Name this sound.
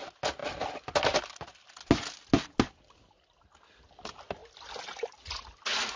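pouring water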